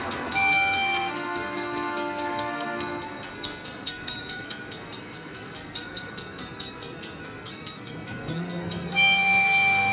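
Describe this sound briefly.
Level-crossing warning bell ringing steadily as a backing passenger train approaches, sounding a multi-note air horn.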